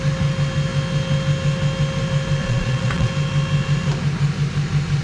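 Hydraulic pump tipping up a dump trailer's bed loaded with wood chips. A steady low hum pulses fast and evenly throughout, and a higher whine above it cuts off about three and a half seconds in.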